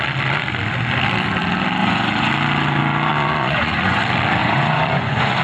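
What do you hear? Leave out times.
Several demolition derby cars' engines revving hard and unevenly, rising and falling in pitch, as the wrecked cars shove against each other with wheels spinning in the dirt, with a few knocks of impacts.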